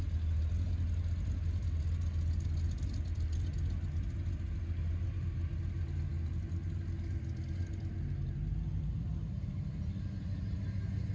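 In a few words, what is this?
car engine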